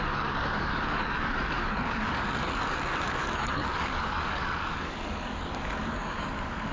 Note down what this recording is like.
At the road. Two cyclist biking uphill get superseded by cars and then pass by. Niklosbierg, Fahrradfahrer und Autos, Auf der Straße. Zwei Fahrradfahrer radeln bergauf und werden von Autos überholt. Niklosbierg, cyclistes et voitures, Sur la route. Deux cyclistes grimpant la colline sont dépassés par des voitures.